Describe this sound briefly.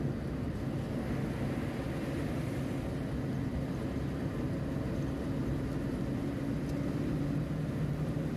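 Inside a moving car on a highway: a steady drone of engine and tyre noise at cruising speed.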